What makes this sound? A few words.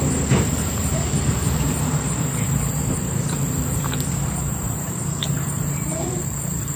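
background hum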